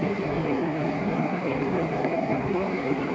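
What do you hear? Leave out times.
Passenger train running at speed, heard from inside the carriage: a steady rumble of wheels on the track, with a few faint steady whining tones over it.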